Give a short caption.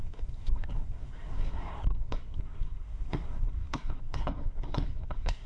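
Microphone handling noise as a newly plugged-in Røde shotgun mic and the camera are moved about: a steady low rumble with many sharp knocks and clicks.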